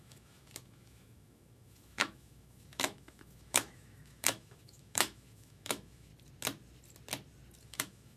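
Rigid plastic toploaders clicking against one another as a stack of trading cards is flipped through one card at a time. Sharp clicks come about once every three-quarters of a second, starting about two seconds in.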